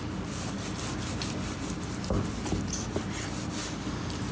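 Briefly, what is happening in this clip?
Chef's knife slicing through cooked corned beef brisket on a cutting board: faint soft rubbing strokes of the blade through the meat.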